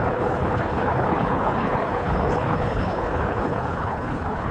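Diesel-electric locomotive engine (CN 5258) running steadily, with a faint steady whine that fades out about three and a half seconds in.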